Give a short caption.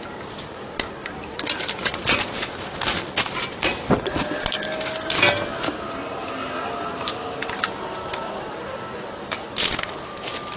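Scattered small clicks and rattles of the power-cord wires and their connectors being worked loose from the terminal block inside a Hobart Beta MIG 200 welder.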